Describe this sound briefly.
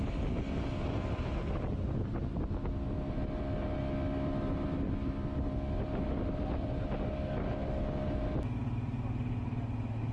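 Boat's outboard motor running steadily under way, with water and wind rushing past.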